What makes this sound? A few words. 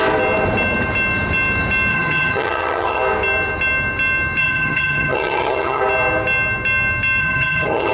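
train horn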